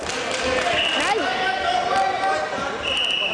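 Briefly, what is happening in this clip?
Wrestling bout on a mat in a sports hall: voices calling out from around the mat over sharp knocks and thuds of bodies and feet on the mat, with three short, steady high-pitched squeaks or whistle-like tones, the hall's echo on everything.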